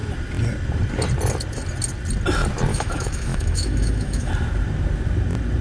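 Inside a moving car: a steady low road and engine rumble, with light metallic jingling and clicks about one to four and a half seconds in and one sharp click about one and a half seconds in.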